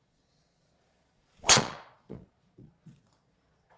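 A single sharp crack of a Cobra Darkspeed X driver striking a golf ball off the tee, about halfway through, with a short ring-out.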